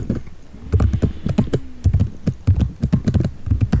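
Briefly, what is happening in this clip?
Typing on a computer keyboard: quick, irregular keystrokes as a terminal command is typed.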